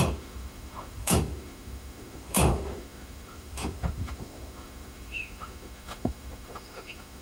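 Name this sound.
footsteps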